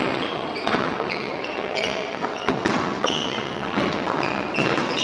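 Basketball game in a gym hall: a ball bouncing and knocking on the hardwood floor several times, with short high sneaker squeaks as players cut and stop.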